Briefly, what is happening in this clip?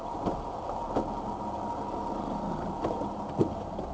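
Car idling steadily, heard inside the cabin, while the driver climbs into his seat: a few light knocks.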